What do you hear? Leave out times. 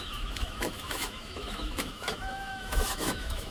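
Scattered knocks and taps from hand building work with wood, over a steady high drone.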